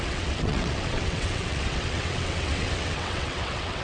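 Steady rushing noise, heaviest in the low end, with one sharp thump about half a second in.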